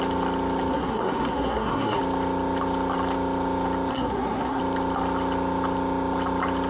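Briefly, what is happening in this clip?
Keurig K-Elite single-serve coffee brewer brewing a cup: its water pump hums steadily while a thin stream of coffee pours into a ceramic mug.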